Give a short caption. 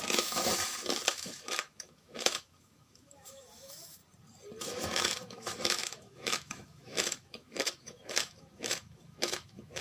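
Close-miked chewing of dry roasted rice.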